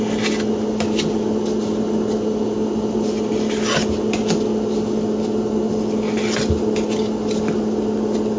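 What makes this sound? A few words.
trading cards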